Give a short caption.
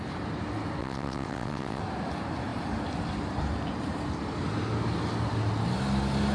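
Road traffic going by.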